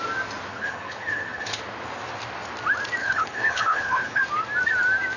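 A person whistling a tune: a few held notes stepping upward, then about three seconds in a quicker run of wavering, trilled notes.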